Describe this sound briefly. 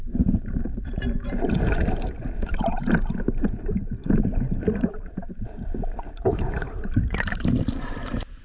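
Muffled underwater water noise picked up by a diver's camera: a churning, gurgling rumble with many knocks and scrapes as the spearfisher swims.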